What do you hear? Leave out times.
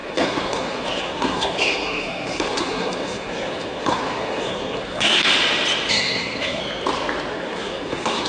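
Tennis rally on an indoor hard court.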